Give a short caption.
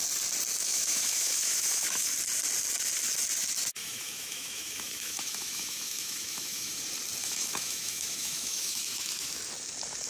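Steak sizzling in a cast-iron skillet, a steady hiss with small crackles.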